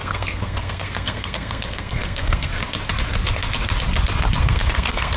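Hooves of a bay gelding striking a paved road at a rack, a rapid, even run of hoofbeats that grows louder toward the end as the horse comes nearer.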